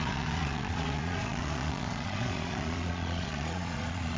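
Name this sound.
truck engine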